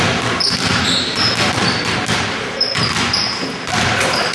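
Basketball game sounds on a hardwood court: a ball bouncing with sharp knocks, brief high sneaker squeaks, and players' voices in the background.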